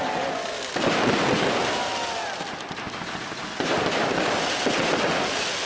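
Fireworks display: aerial shells bursting with dense crackling, a fresh burst about a second in and another near four seconds.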